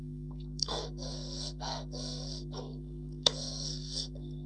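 Close-up eating sounds: chewing and breathing, with a steel spoon clicking sharply against the plate about half a second in and again, loudest, past the middle. A steady low hum sits underneath throughout.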